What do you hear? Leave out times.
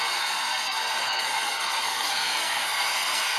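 Handheld gas torch flame giving a steady hiss while brazing a copper refrigerant line joint at an air-conditioner condenser's service valve.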